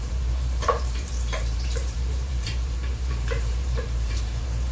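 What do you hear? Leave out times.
Wooden spoon stirring and scraping onion and garlic frying in oil in a metal pot, with scattered knocks against the pot.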